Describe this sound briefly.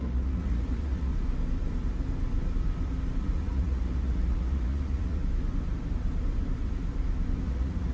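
Diesel railcar running and slowing to a stop, heard from inside: a steady low rumble of engine and wheels.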